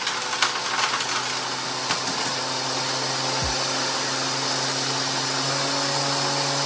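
Countertop blender running steadily, blending strawberries, pineapple and ice, and cutting off at the very end.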